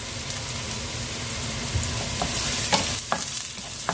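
Chopped onion and garlic sizzling in oil in a frying pan while being stirred, with a few short clicks of the spatula against the pan in the middle. The onion is being browned slightly to bring out its flavour.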